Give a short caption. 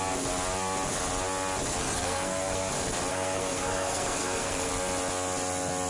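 Motorcycle engines revved over and over.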